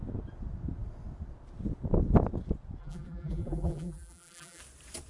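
Muffled rustling and uneven bumps of movement on a clip-on microphone, loudest about two seconds in. About a second before the end it drops to a quieter, steady hiss.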